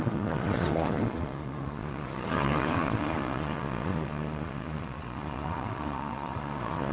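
Motorbike engine running as it rides along a road, with a louder rush of wind-like noise in the first second or so. After about three seconds it settles into a quieter, steady hum.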